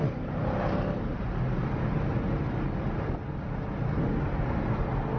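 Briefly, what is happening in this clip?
A 5.7 Hemi V8 engine heard from inside the car's cabin while driving, its note rising and falling several times as it accelerates and shifts, with a few sharp pops.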